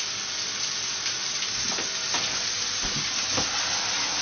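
Chopped onion sizzling steadily in oil in a frying pan, with a few faint knocks of kitchenware.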